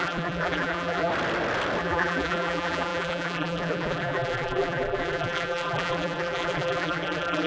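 Vintage twin-rear-engine racing karts running hard, heard from onboard the kart: a loud, steady engine drone with other karts' engines close by.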